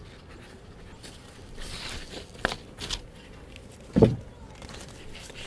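Self-adhesive sail repair tape being pulled off its roll and its paper backing peeled and handled, giving soft rustling and crinkling, with a short thump about three and a half seconds in.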